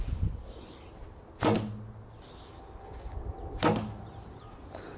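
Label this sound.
bow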